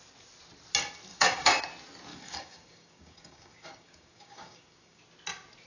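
Kitchen knife slicing through a roasted pork loin, its blade scraping and clicking against a plate: a cluster of sharp scrapes about a half to one and a half seconds in, and another near the end.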